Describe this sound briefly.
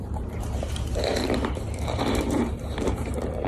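Chunks of compressed cornstarch being bitten and chewed close to the microphone: a few scattered crunches.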